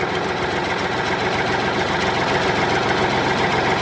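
An engine idling steadily with a fast, even chugging.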